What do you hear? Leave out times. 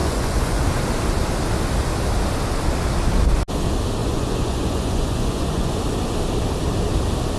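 Steady roar of rushing water from Randha Falls, a large waterfall: a full, even hiss with a deep rumble underneath.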